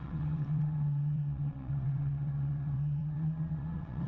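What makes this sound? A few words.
race car engine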